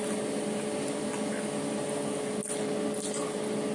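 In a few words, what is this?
hum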